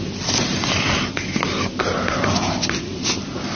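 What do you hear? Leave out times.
Pen strokes scratching on paper during handwriting and drawing: short scratchy strokes mixed with small sharp ticks as the tip lands and lifts.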